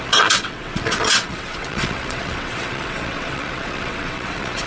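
Metal parts and hand tools being handled on a garden tractor: a few sharp clanks and rattles about half a second in, then a steady low background hum.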